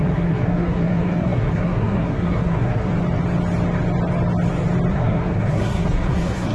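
Steady hum and rumble inside an MTR M-Train passenger car with its doors closed, as the train gets under way out of the station.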